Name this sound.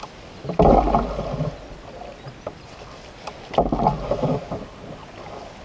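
canoe paddle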